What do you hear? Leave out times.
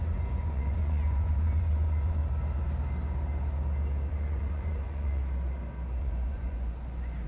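Exo EMD F59PHI diesel locomotive passing at speed with its passenger coaches.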